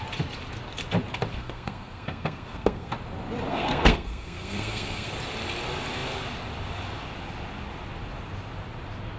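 A few knocks and scuffles as someone is pushed into a minivan, then the van's sliding door runs shut with a loud slam about three and a half seconds in. After that the van pulls away, its engine and tyre noise steady.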